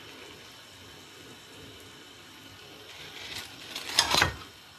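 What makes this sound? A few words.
tongs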